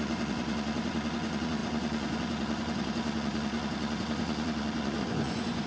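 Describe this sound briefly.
Kotec plate beveling machine running steadily, a loud even motor hum with one strong fixed pitch, as its milling cutter head travels along the plate edge cutting a 45-degree bevel.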